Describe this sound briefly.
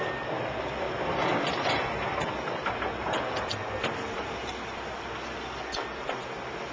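Construction-site background noise, steady, broken by scattered sharp knocks and clicks.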